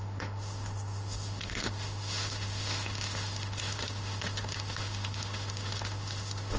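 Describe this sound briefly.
Blocks of gym chalk being crushed and crumbled by hand in a glass bowl: soft crunching and crumbling with scattered sharp cracks and clinks of chalk pieces against the glass, at irregular intervals.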